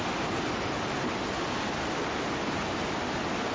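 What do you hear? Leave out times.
Loud, steady rush of a waterfall and its river tumbling through a rocky gorge; the sound shifts abruptly in loudness and tone a few times.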